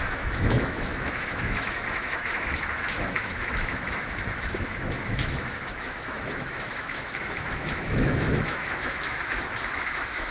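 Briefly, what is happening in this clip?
Steady light rain falling, with individual drops ticking on a nearby surface.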